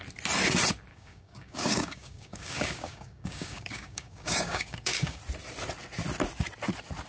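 Box cutter slitting the packing tape on a cardboard shipping box and the cardboard flaps being pulled open: a series of short scraping and rustling sounds with a couple of sharp clicks.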